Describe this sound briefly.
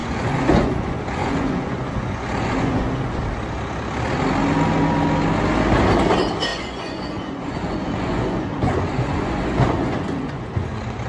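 Mack LEU garbage truck's engine revved hard and let fall again and again while the McNeilus MA side loader's hydraulic arm lifts and dumps carts, with metallic clanks from the arm and cart.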